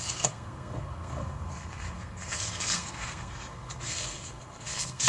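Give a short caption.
Sheets of patterned scrapbooking paper being handled and leafed through: faint rustling and sliding.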